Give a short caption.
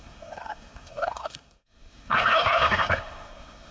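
Wild turkey toms gobbling.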